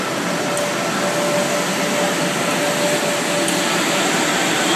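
Steady background hum of a large exhibition hall, with a faint steady tone running through it.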